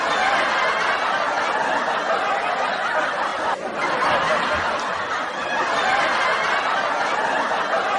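Laughter from several people at once, a dense unbroken wash of laughing.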